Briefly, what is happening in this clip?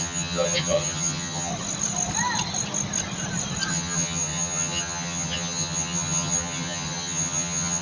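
Crickets chirping steadily, a faint, fast, even high-pitched pulsing that never stops, with a few soft clicks.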